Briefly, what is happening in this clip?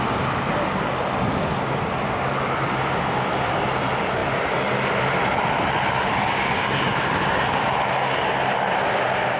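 Steady jet aircraft noise at an airport: a continuous rushing sound with a faint low hum underneath, holding at an even level.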